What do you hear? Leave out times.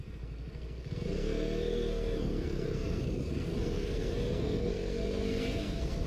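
KTM Duke motorcycle engine, heard from on the bike. It runs low and muffled under wind buffeting on the microphone.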